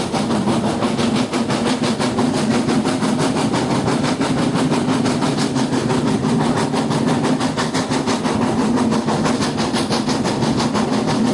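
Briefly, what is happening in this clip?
Steady rumble and rush of a moving steam-hauled train, heard from a carriage window.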